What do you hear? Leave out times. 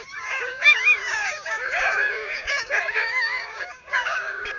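A team of harnessed Alaskan huskies barking, yelping and howling together in an overlapping chorus, the excited noise of sled dogs straining to go.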